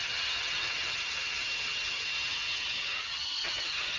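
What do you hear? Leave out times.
Cordless drill turning an ice auger as it bores a hole through the ice: a steady motor whine with the grinding of the cutting blades.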